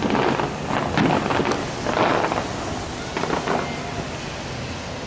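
Distant fireworks booming and rumbling in irregular, muffled thuds, with wind noise on the microphone and a steady low hum underneath.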